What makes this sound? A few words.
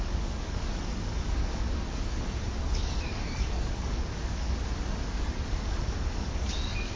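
bird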